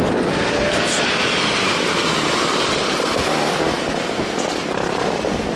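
Steady vehicle rumble, with a few light knocks in the second half.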